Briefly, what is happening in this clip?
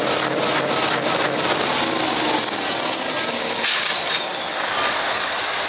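V8 truck diesel idling through an open, straight exhaust pipe, with a fast, even exhaust pulse.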